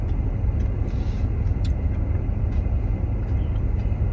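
Steady low rumble inside a car cabin, with a few faint clicks from the plastic fork and pudding cup.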